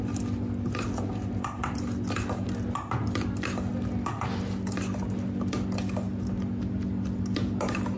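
A spoon stirring a creamy onion and soya chaap filling in a stainless-steel bowl, scraping and clinking irregularly against the metal. A steady low hum runs underneath.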